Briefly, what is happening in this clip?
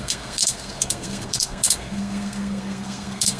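Scattered short clicks and rattles of wire and corrugated plastic split-loom tubing being handled and threaded, over a steady low hum.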